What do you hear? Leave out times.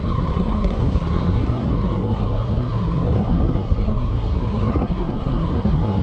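Small motorcycle's engine running at a steady, even speed while being ridden, a constant hum over a steady rush of noise.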